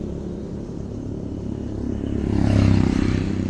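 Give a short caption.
Road traffic: motor vehicles passing one after another, each engine swelling and fading.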